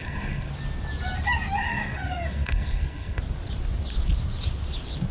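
A faint bird call, about a second long, with a falling, wavering pitch, about a second in. It is followed by a single sharp click, over a steady low rumble.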